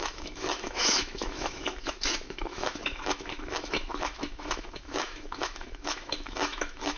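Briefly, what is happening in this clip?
Close-miked biting and chewing of a spicy shrimp roll topped with chili, peanuts and sesame, with wet smacking mouth sounds all through.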